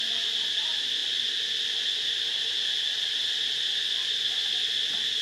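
Steady, shrill insect chorus, an even high drone that does not change.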